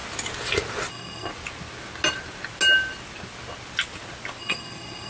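A few light clinks of a metal spoon against a glass soup bowl, with scattered fainter clicks. The loudest clink, about two and a half seconds in, rings briefly.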